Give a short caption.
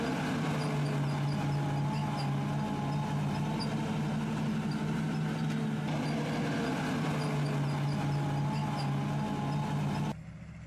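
Uragan rocket launcher's heavy truck engine running steadily, a low drone with no rocket launches heard.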